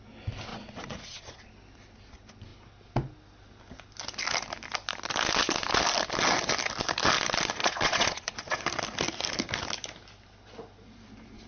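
Plastic wrapper of a 2020 Panini Prizm trading-card pack being torn open and crinkled: a dense crackling rustle that starts about four seconds in and lasts about six seconds.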